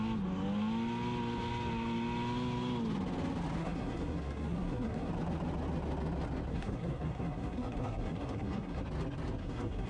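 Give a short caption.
Turbocharged SR20DET 2.0-litre four-cylinder engine held high in the revs through a drift, with the tyres squealing.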